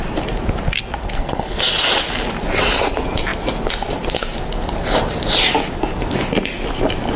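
Close-miked biting and chewing of a cream puff with a crumbly, crisp crust topping: several short crunches and wet mouth clicks as the crust breaks and the cream filling is chewed.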